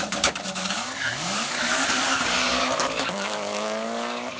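Two drag-racing street cars, a twin-turbo Ford Mustang and a Mitsubishi Lancer Evolution, launching hard from a standing start, with a few sharp cracks and tyre squeal at the launch. The engines then climb in pitch under full throttle, dropping at upshifts about three and a half seconds in and again near the end.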